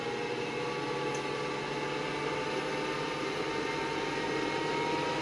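Electric motor spinning the propeller and compressor fan of a homemade cardboard jet-engine model: a steady whine over a rush of air. The pitch slowly climbs and it grows a little louder as the motor speeds up.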